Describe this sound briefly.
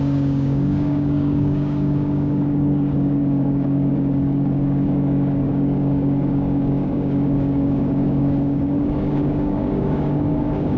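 2020 Sea-Doo Fish Pro jet ski's three-cylinder four-stroke engine running under way.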